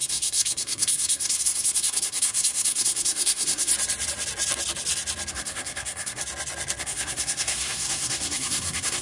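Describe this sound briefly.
A hand-held abrasive is rubbed in quick back-and-forth strokes on a steel spear head clamped in a vise.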